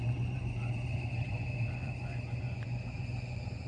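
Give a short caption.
A motor vehicle's engine running steadily with a deep, even hum.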